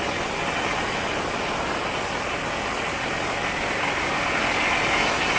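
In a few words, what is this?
motorbike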